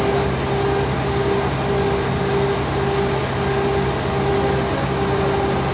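Mercedes-Benz O405GN articulated bus's six-cylinder diesel engine running steadily, a constant low drone with a higher whine that drops out briefly every second or so.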